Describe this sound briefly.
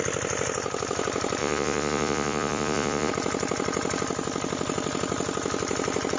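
Kirloskar single-cylinder diesel pump engine running with a fast, even firing beat.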